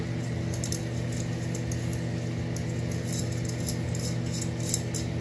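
Small bolt being driven into a carbon-fibre quadcopter frame with a hex driver: scattered faint clicks and taps of metal tool, screw and frame parts, with a slightly louder click near the end, over a steady low hum.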